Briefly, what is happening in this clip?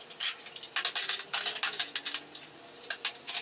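Onta-ware pottery bowls and cups clinking against one another as they are picked up, stacked and cleared from a table: many short, sharp clinks at an uneven pace, some with a brief ring.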